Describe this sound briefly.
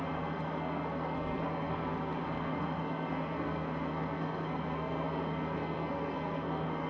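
Steady hum of the tow truck's engine idling, heard from inside the cab.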